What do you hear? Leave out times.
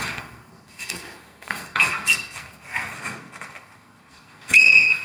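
Handling noise from a person climbing onto an aircraft wing resting on a padded stand. Light knocks and short squeaks come first.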